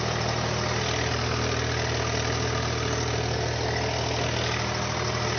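Eicher 485 tractor's diesel engine running steadily under full load as it pulls a disc harrow through the soil.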